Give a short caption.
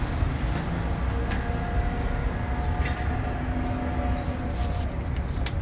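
Steady low rumble of vehicles in a parking lot.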